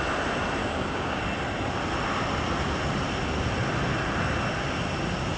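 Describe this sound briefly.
Jet engines of an Airbus A320-232 (IAE V2500 turbofans) running steadily as the airliner rolls out and slows down after landing.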